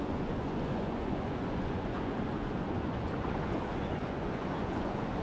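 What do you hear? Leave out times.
Steady wash of ocean surf breaking on a reef, with wind rumbling on the microphone.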